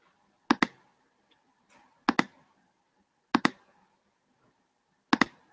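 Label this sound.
computer mouse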